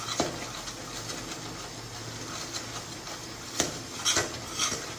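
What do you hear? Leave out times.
A metal spoon stirring in a stainless steel pot, with irregular clinks and scrapes against the pot's sides over a low steady hum, as caramelized sugar and fish sauce are worked together.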